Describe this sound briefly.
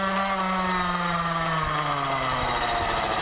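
Small two-stroke minimoto (pocket bike) engine at high revs.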